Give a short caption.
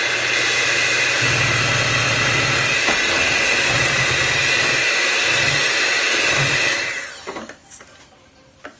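Proctor Silex electric hand mixer running steadily with a high whine, its beaters churning waffle batter in a stainless steel bowl.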